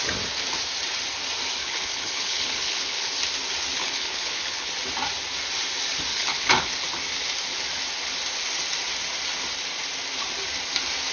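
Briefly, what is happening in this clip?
Food sizzling steadily in a hot frying pan, with a few sharp taps of a cooking utensil against the pan.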